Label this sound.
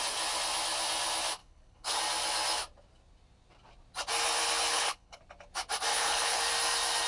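hand tool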